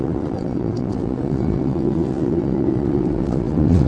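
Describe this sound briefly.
Steady engine and tyre noise of a car driving along a road, heard from inside the cabin, with occasional faint clicks and ticks over the low rumble.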